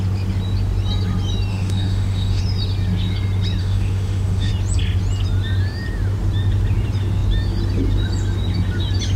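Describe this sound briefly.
A chorus of many songbirds chirping and singing over one another in all voices, with a faint steady low hum underneath.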